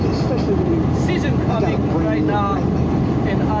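Steady road and engine rumble inside a moving car at highway speed, with a voice speaking in short snatches over it.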